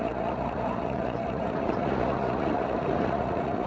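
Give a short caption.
Electric bike riding along a paved trail.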